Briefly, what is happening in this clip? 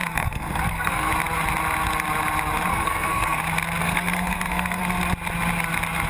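Small two-stroke engine of a Baby ROK go-kart, heard from the kart's own on-board camera, running hard at a steady high pitch.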